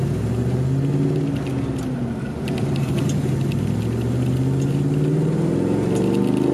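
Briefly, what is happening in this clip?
Ford Bronco's engine and road noise heard from inside the cab while driving. The engine note climbs steadily as it accelerates and falls back several times as gears are changed.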